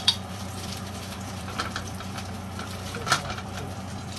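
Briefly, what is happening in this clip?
Dough sizzling lightly in a hot skillet while it is folded and pressed by hand, with a few sharp clinks of a metal spoon against a glass jar of apple jam, over a steady low hum.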